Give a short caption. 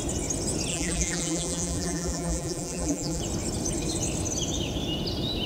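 Outdoor morning ambience: small birds chirping and twittering in quick high runs of short falling notes, over a steady low background rumble.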